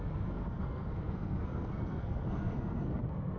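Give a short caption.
Wind rushing over the microphone of a camera on a moving bicycle, a steady low rumble that stays even throughout.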